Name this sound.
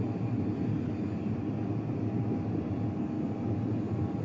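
RC airplane motor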